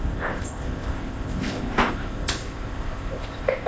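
Hand tools clinking and clattering against metal at intervals as a motorcycle's front fork and wheel are taken apart to replace a leaking fork oil seal, over a steady low hum.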